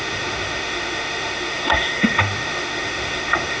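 A single sharp click about two seconds in, followed by a few fainter ticks, over a quiet steady hiss.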